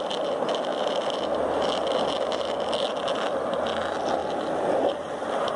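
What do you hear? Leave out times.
Skateboard wheels rolling over asphalt.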